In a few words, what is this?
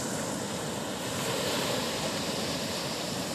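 ocean waves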